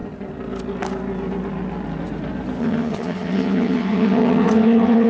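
Mazda 787B race car's R26B four-rotor rotary engine running at speed on track, its exhaust note growing louder as the car comes closer. The pitch sags, then drops about two and a half seconds in and climbs again to the loudest point near the end.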